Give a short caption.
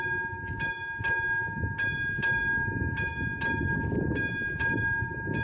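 Railway level-crossing warning bell ringing with a fast, even stroke over a steady ringing tone.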